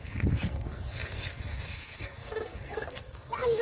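Pregnant ewes feeding on a heap of dry straw: rustling and snuffling. There are two short, soft bleats in the second half.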